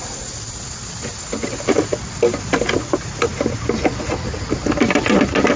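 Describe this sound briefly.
Fatwood sticks and tinder on a cast-iron grill plate catching fire.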